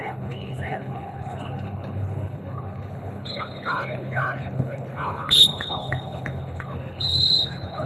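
Referee whistles over shouting voices from coaches and spectators. A short, loud blast comes about two-thirds of the way through, and a longer blast near the end, when the bout is stopped and the wrestlers stand up.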